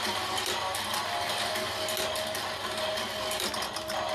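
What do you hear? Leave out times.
Battery-powered toy car track's motorized lift running with a steady whir.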